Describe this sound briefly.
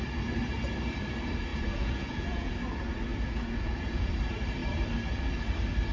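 LNER InterCity 225 electric train (Class 91 locomotive with Mark 4 coaches) arriving at the platform, its electric hum of several steady tones growing gradually louder.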